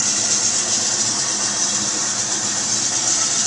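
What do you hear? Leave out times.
Electric meat slicing machine (an XZ-7 grinder-slicer combination) running steadily while meat is fed through its cutter, a constant motor hum with a hiss over it.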